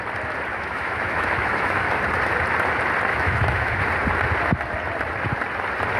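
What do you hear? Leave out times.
A large opera-house audience applauding steadily throughout a curtain call.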